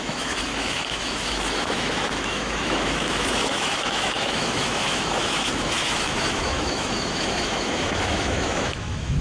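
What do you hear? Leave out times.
Napa cabbage leaves rustling and a few sharp snaps as heads are cut and handled in the field, over a steady outdoor hiss.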